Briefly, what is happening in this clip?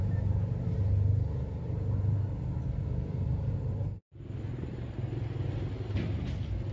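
A cargo boat's engine running with a steady low rumble.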